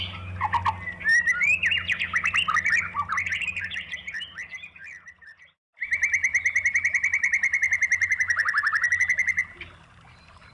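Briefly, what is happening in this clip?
White-rumped shama singing.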